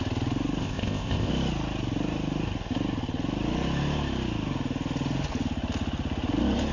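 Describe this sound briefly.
2015 Husqvarna FE 350's single-cylinder four-stroke engine revving up and down as the dirt bike is ridden.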